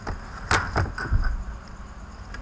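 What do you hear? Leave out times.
Plastic back case of an Asus S200E laptop being pried off by hand, its retaining clips snapping free in a series of sharp clicks and knocks at uneven intervals.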